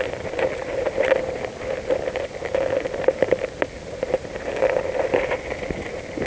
Poncey-sur-l'Ignon, France - Seine spring and gammarids
This is the Seine river spring. The river is 777,6 km long. I walked along it during one year and 3 month, I Went everywhere on it. This recording is the first centimeter of the river. It's the Seine spring. In the streamlet, there's a lot of gammarids rummaging into the water, the ground and the small algae. This is the precious sound of the spring.
29 July 2017, 14:30